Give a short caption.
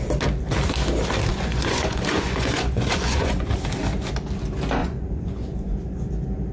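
Plastic-wrapped cosmetic packages and tissue paper rustling, crinkling and clicking as they are handled and fitted into a cardboard box.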